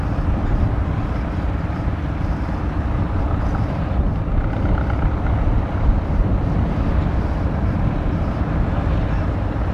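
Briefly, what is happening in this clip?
Fendt 724 tractor's six-cylinder diesel engine running steadily under load while pulling a six-furrow reversible plough.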